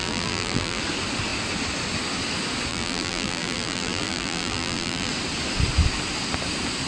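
Waterfall rushing steadily: an even hiss of falling water. A brief low bump about five and a half seconds in.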